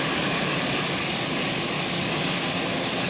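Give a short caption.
Turbofan engines of a twin-jet airliner running at low taxiing power, a steady roar and whine heard close up as the plane rolls slowly past.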